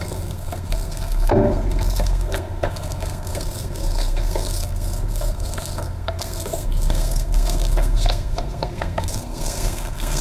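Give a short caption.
Texturing roller working wet primer on a boat's cockpit floor to raise a non-skid texture.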